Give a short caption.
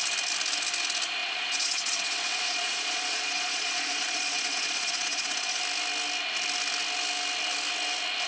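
Handheld power buffer with a wire brush wheel running steadily with a whine while it scrapes across the rubber of a bus tyre's sidewall, roughing it up for a repair.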